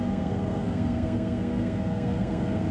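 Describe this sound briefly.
Jet airliner cabin noise at the window seat: a steady engine drone with several held hum tones during the climb.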